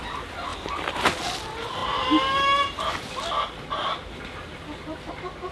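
Chickens clucking, with one drawn-out call about two seconds in and a sharp knock just before it.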